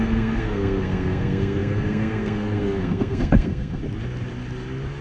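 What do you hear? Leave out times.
Jet ski engine running hard at speed across choppy water, a steady high note that drops and climbs back as the throttle is eased and reopened.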